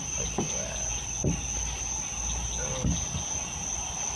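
Crickets chirping steadily on a summer night, with three short knocks from handling on the deck boards, the last two the loudest.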